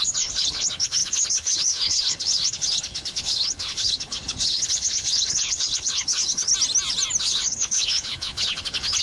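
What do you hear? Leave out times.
Many small songbirds chirping and trilling at once, fast and high-pitched, overlapping without a break: a bird-lure (pikat) recording made to draw small birds in.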